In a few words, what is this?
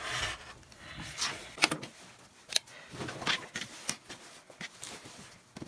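rotary cutter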